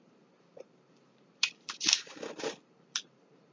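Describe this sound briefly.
Butter knife cutting through salt dough on a pan.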